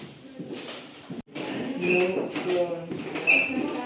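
Mostly people talking in a room, the words not clear; the sound drops out sharply for a moment a little before halfway, and the talking is plainest in the second half.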